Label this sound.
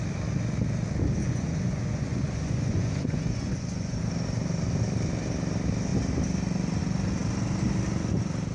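tractor engine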